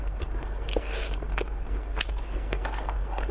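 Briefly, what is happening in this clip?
Close-miked eating: wet chewing and mouth clicks as a person eats noodles and braised pork belly.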